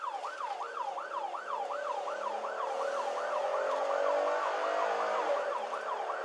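Police car siren in a fast yelp, sweeping up and down about three times a second, switching near the end to a slow wail that rises and holds, heard from inside the patrol car.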